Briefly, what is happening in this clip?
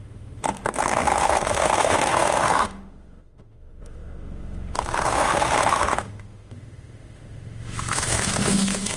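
A car tyre rolling over and crushing a string of objects on concrete.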